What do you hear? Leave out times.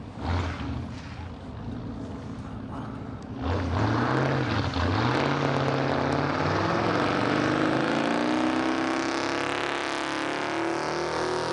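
Small-block 350 V8 in a 1935 Ford ratrod dually idling.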